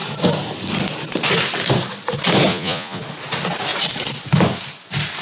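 A cardboard shipping box being opened: a box cutter slicing along the packing tape, and the cardboard flaps scraping and rustling as they are pulled open, in a run of irregular scrapes.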